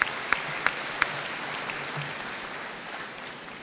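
Audience applauding, with sharp single claps from one person close by, about three a second, that stop a little over a second in; the rest of the applause then dies away.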